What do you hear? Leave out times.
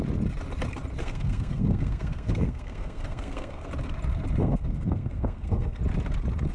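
Yamaha YZ85 85cc single-cylinder two-stroke dirt bike being ridden, its engine mixed with heavy wind buffeting on the microphone.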